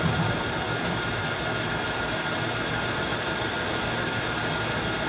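Metal lathe running steadily, turning a shaft held between the chuck and the tailstock centre: a constant motor and gearing hum with a thin steady whine above it.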